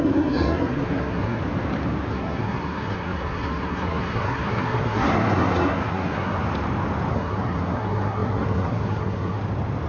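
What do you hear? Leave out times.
City street traffic: cars running past with a steady road noise.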